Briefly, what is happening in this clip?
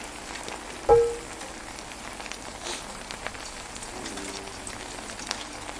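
Mutton masala sizzling and bubbling in a steel pot on the stove.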